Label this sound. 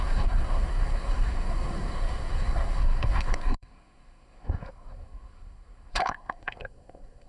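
underwater sound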